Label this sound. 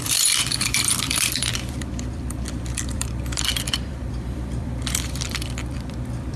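keys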